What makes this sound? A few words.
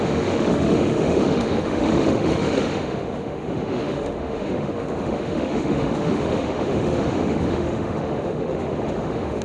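skiing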